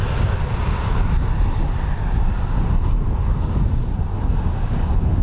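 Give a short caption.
Airliner engines running at a steady level, with strong wind rumbling on the microphone.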